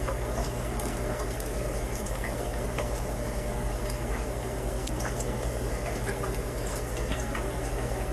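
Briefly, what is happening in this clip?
Aquarium running.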